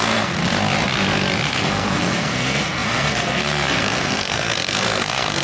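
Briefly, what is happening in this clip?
Racing quad (ATV) engines revving hard under load as they climb a steep dirt hill, the pitch rising and falling with the throttle.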